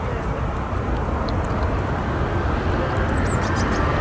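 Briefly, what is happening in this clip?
Steady low rumble of outdoor street ambience, like distant traffic.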